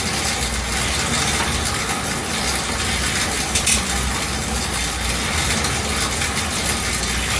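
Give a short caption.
Schwinn fan exercise bike being pedalled: its fan wheel whirs with a steady rush of air, broken by a few sharp clicks.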